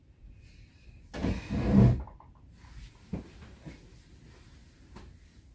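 Household handling noises: a loud scraping rush lasting under a second about a second in, then a few short, light knocks and clicks.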